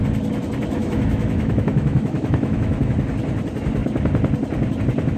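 Helicopter engine and rotor heard from inside the cabin in flight: a loud, steady drone with a fast pulsing beat.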